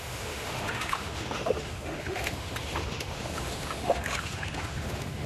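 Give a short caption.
Small splashes, drips and lapping of lake water around a kayak, over a steady low wind rumble.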